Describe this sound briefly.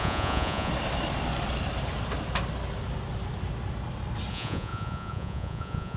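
Western Star tri-axle dump truck's diesel engine running.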